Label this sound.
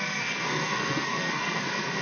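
food processor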